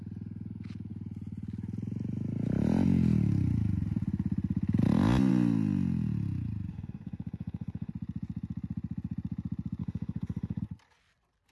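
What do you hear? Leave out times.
Yamaha MT-15's single-cylinder engine through an Akrapovic slip-on exhaust, idling and revved in several quick blips.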